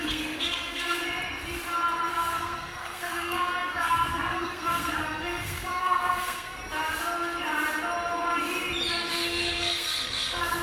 Parikrama Marg, Keshi Ghat, Vrindavan, Uttar Pradesh, Indien - at night in Vrindavan
a magical night in Vrindavan, staying on the roof of a small temple and enjoy listening ..recorded with a sony dat and early OKM mics.